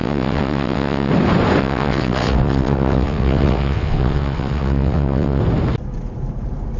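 Loud, steady wind and road rush on the microphone of a camera on a moving vehicle. It cuts off suddenly about six seconds in, giving way to a quieter, steady low hum of a car cabin.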